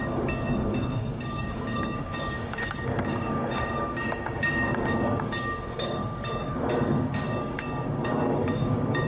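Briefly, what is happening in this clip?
DB class 151 electric freight locomotive hauling loaded car-transport wagons slowly past: rapid, evenly spaced wheel clicks over rail joints with a steady high squeal.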